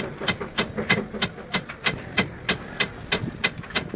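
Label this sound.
tapping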